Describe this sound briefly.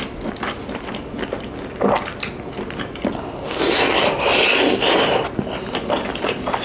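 Close-miked eating sounds: biting and chewing as tender beef-rib meat is pulled off the bone with the teeth, with many short wet mouth clicks.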